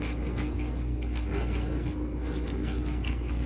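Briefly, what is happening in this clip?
Hands rolling and shaping small balls of soft bread dough: faint rubbing and scratching over a steady low hum.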